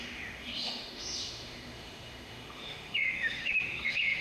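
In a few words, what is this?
bird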